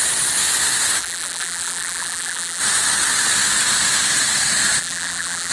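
Small mountain waterfall and its stream cascading over boulders: a steady rushing of water.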